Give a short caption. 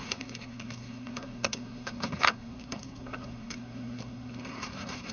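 Scattered light clicks and taps of a hand drill and small screws being worked out of a laptop's plastic bottom cover, over a steady low hum.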